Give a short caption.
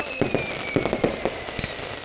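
Fireworks going off: an irregular string of sharp bangs from aerial bursts, with thin high whistling tones that slide slowly down in pitch.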